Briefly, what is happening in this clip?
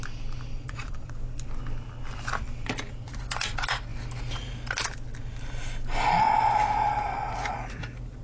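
Scattered clicks and snaps of hand tools working the plastic case of an HP MU06 laptop battery pack being taken apart.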